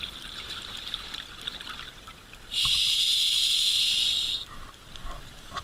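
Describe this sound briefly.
Scuba diver breathing through a regulator underwater: a soft hissing inhale.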